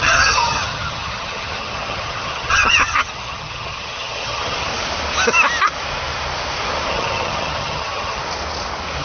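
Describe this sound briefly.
Small waves breaking and washing over a shingle beach, with wind rumbling on the microphone. Short shrill animal calls cut through.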